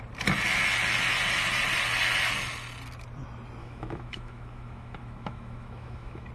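A loud, steady hiss of rushing air, typical of a shop compressed-air tool, starts with a click a little under half a second in, lasts about two and a half seconds and fades out. Under it a steady low hum runs on, with scattered light clicks of parts and tools being handled in the engine bay.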